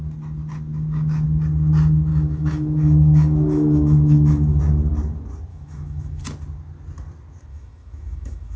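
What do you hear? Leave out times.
Hands handling and rubbing a car's interior trim material, giving scratchy rustles and small clicks.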